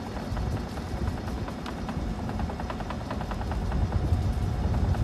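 Low, steady rumble of wind on the microphone, with scattered light clicks and rattles.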